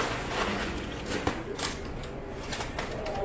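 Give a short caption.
A plastic shopping bag rustling and crinkling in a series of irregular crackles as hands rummage inside it for a receipt.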